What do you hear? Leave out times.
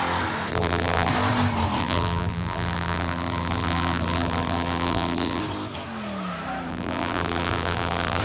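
Hot rod's engine revving up and down over and over while its rear tyres spin and squeal on asphalt in a smoky burnout.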